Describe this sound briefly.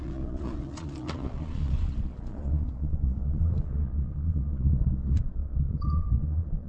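Wind buffeting the microphone over open water from a fishing boat.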